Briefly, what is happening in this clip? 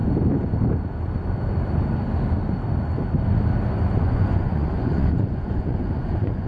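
Train approaching along the track: a steady low rumble, with a thin, steady high whine above it.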